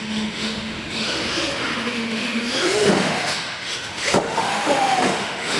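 Radio-controlled monster trucks' electric motors whining as they rev up and down, with a couple of sharp knocks about two thirds of the way in as a truck lands off a jump on the hard floor.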